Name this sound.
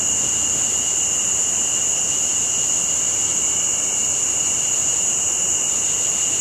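owl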